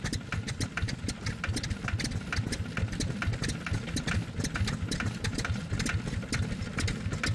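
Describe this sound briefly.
Fulperland Diesel Type FC, a horizontal water-cooled single-cylinder 346 cc farm diesel, running unloaded at a leisurely pace with a steady, even exhaust beat.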